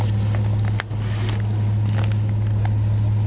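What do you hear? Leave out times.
Tokyu 8500 series electric train, fitted with Hitachi and Toyo traction motors, running.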